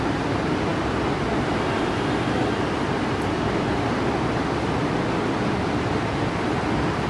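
Steady, even background hiss of room noise with no speech.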